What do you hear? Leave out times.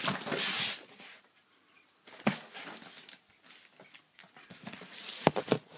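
Cardboard shipping boxes being handled, rubbing and scraping.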